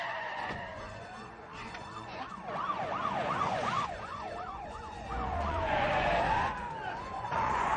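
Several police car sirens sounding at once, their overlapping tones sweeping up and down, some slowly and some in quick yelps, over the low running of car engines. A couple of louder rushing bursts of noise come in the second half.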